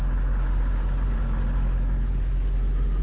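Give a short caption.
M1008 CUCV's 6.2-litre V8 diesel idling steadily.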